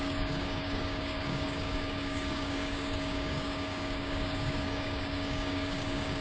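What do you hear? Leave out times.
A steady, even hum with two low held tones and no change or separate events.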